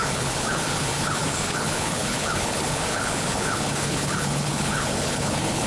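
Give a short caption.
A distant animal calling.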